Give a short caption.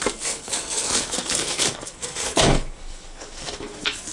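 Plastic goggle packaging being handled and worked open by hand, crinkling and crackling with scattered clicks.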